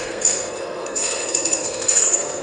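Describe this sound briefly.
Gym weights clinking.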